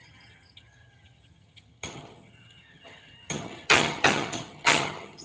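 Hammer blows on corrugated iron roofing sheets: one sharp strike about one and a half seconds in, then a quick run of louder, ringing strikes past the middle, typical of nailing the sheets down onto the roof frame.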